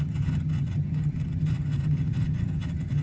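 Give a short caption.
Steady, loud low rumble inside the cabin of a Boeing 777-300ER climbing out after takeoff: its GE90-115B turbofan engines at climb power, together with air rushing past the fuselage.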